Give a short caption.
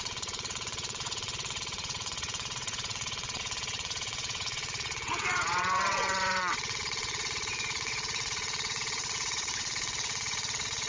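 A small engine runs steadily with a fast, even chugging.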